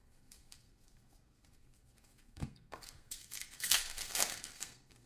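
Foil trading-card pack being torn open by hand, with a crinkling tear strongest from about three to four and a half seconds in, after a few light handling clicks.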